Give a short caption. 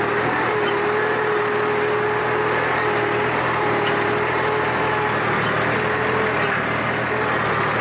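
New Holland Al-Ghazi 65 hp diesel tractor engine running steadily under load, pulling an 11-tine cultivator, with a steady whining tone over the engine note.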